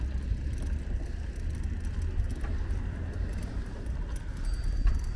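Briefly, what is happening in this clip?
Bicycle rolling over paving stones: a steady low rumble of tyres and wind on the microphone, with light rattles and clicks from the bike.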